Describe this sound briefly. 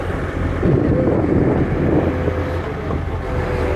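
Heavy equipment engine running steadily at the site, a constant low hum, with wind buffeting the microphone.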